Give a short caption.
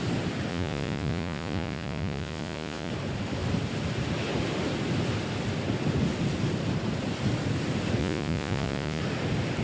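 Heavy ocean surf.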